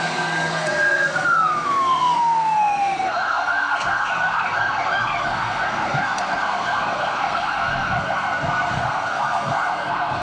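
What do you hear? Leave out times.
Several emergency vehicle sirens.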